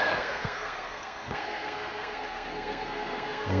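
A rack server's cooling fans whining just after power-on, falling in pitch and quietening over the first second or so, then spinning back up with a rising whine near the end.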